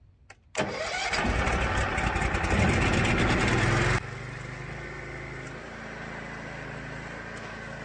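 The 18 hp Briggs & Stratton Vanguard V-twin engine of a trailer-mounted pressure washer starting from cold on choke: it catches about half a second in and runs loud and rising for a few seconds. It then drops suddenly to a quieter, steady run.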